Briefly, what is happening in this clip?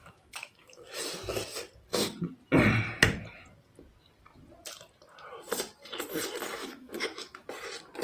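Close-up mouth sounds of eating spicy instant noodles and chicken: irregular chewing and slurping.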